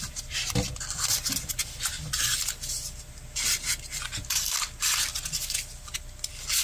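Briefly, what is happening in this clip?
Paper rustling and crinkling as hands fold small white paper triangle units for 3D origami, in scattered short crackles.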